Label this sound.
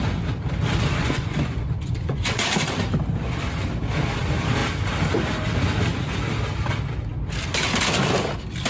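LEGO bricks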